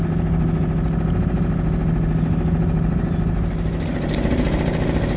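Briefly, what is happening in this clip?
Small outboard motor on a dinghy running steadily under way.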